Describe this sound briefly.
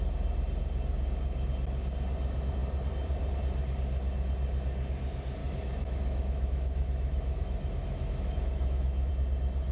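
Union Pacific diesel locomotives running as they roll past at slow speed, a steady low engine drone with the rumble of the train.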